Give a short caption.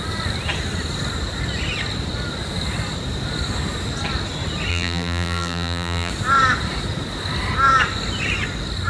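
Morning birdsong: various birds calling in short chirps and phrases, over a steady high insect trill.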